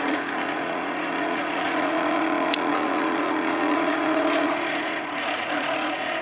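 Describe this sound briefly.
NEMA 17 stepper motor whining steadily as it drives a 3D-printed plastic spur gear reducer and thrust-bearing base loaded with a 1 kg weight.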